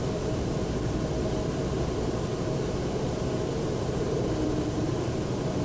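Steady room noise: a constant hum and hiss, with a faint steady tone underneath.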